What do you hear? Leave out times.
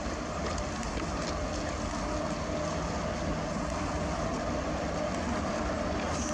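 Passenger train hauled by a WAP-4 electric locomotive approaching along the track: a steady rumble of wheels on rail that slowly grows louder.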